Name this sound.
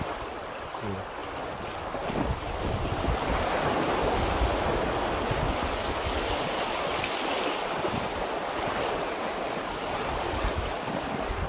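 waves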